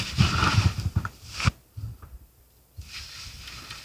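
A few soft knocks and clicks, one sharper click just under two seconds in, then a faint steady hiss.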